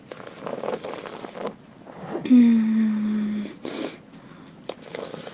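A girl's closed-mouth vocal reactions to the sourness of a mouthful of sour Skittles. A short hum and breathy sounds come first, then a held moan of about a second that sinks slightly in pitch, then a short sharp breath.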